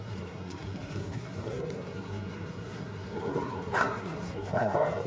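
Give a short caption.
A steady low hum.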